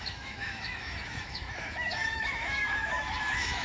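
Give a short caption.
Chickens and roosters calling.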